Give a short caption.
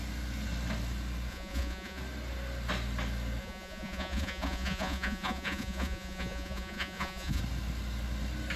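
Hitachi ZX110MF excavator's diesel engine running steadily while the machine travels on its tracks.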